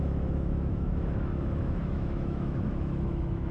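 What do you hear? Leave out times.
Motorcycle engine running steadily while riding, with a continuous rush of wind and road noise.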